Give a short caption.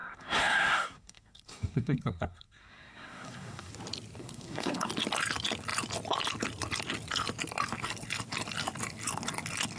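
Close-miked chewing of colored pull-apart string cheese.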